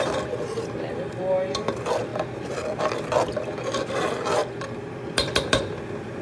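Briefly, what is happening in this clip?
Metal slotted spoon stirring kidney beans in liquid in a metal pot, scraping and clinking against the pot.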